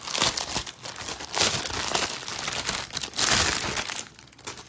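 Clear plastic bag crinkling and rustling as hands pull packets of diamond painting drills out of it, in irregular bursts that grow quieter about four seconds in.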